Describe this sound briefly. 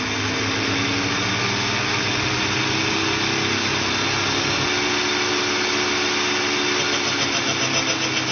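Homemade mini lathe driven by a juicer motor on a speed controller, with a grinder mounted on it, running.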